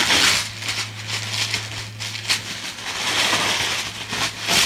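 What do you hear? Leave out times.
Rolled paper posters being unwrapped and unrolled by hand: irregular rustling and crinkling of the paper and its wrapping, with scattered sharper handling clicks.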